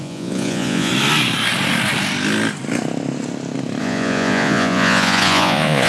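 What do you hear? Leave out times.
Sport quad (ATV) engines revving hard as the quads ride and pass on a dirt track. The pitch rises and falls with the throttle, and there are several loud passes that swell and fade.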